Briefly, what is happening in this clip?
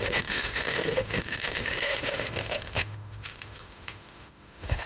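Dry bay leaf being crumbled and crushed by hand.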